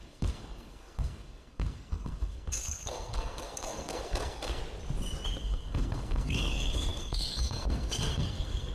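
Indoor football in a sports hall: a string of sharp ball kicks and bounces ringing in the hall, with short high shoe squeaks on the hall floor and the rumble of players running. The sharpest knock comes about seven and a half seconds in.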